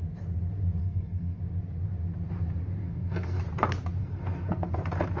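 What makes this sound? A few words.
vacuum cleaner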